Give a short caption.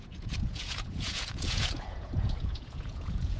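Wind rumbling on the microphone, with about three short splashy hisses of water running off a wet oyster cage as it is hauled out onto a wooden dock.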